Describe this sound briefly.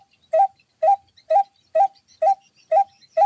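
Homemade PVC-pipe bird call blown by mouth, imitating the call of the white-breasted waterhen (ruak-ruak) to lure the birds in. One longer note opens.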